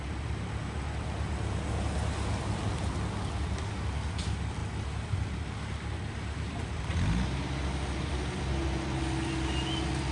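Low, steady rumble of vehicle engines. A pickup truck drives past about six seconds in, and about seven seconds in a steadier engine drone with a pitched hum comes in.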